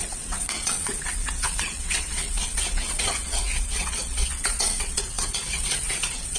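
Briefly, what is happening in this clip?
A metal spoon stirring a thick creamy dressing in a glass bowl.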